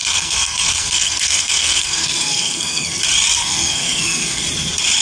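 Electric hand-tufting gun running, its needle rapidly punching yarn into the carpet canvas with a fast mechanical clatter. It eases off in the middle with a falling whine, then picks up again near the end.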